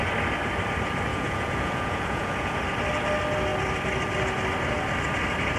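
Steady mechanical drone with a thin, constant high whine running through it: diesel locomotive engines idling in a depot.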